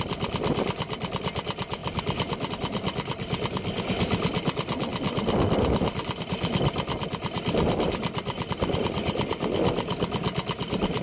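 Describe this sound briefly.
Small outrigger fishing boat's engine running steadily under way, a rapid even pulse of firing strokes, with water rushing and splashing along the hull.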